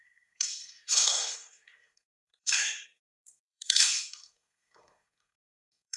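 Crisp cracker snapping and crunching in short, sharp crackles, about six of them spread out with pauses between, as pieces are broken off and bitten.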